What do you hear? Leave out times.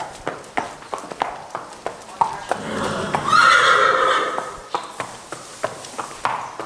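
Horse hooves clip-clopping at a walk on brick paving, an even run of sharp knocks.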